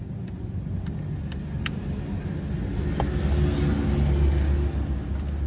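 Low, steady vehicle engine rumble that grows louder about three and a half seconds in, with a sharp click about two seconds in.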